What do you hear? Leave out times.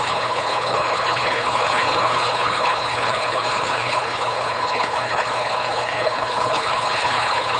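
A steady mechanical drone with a constant low hum underneath, like a motor running at an unchanging speed.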